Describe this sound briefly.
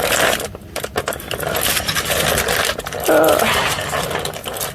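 Paper and cardboard packaging rustling and crinkling, with scattered small clicks and taps, as an advent calendar door is worked open and its contents pulled out.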